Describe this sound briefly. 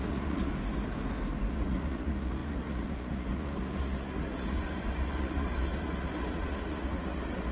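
A CSX diesel freight train passing.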